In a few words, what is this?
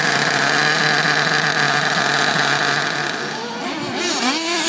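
nitro engine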